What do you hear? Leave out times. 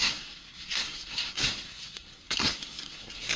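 Footsteps crunching through dry leaf litter and twigs in forest undergrowth at a slow walking pace, about seven crunches.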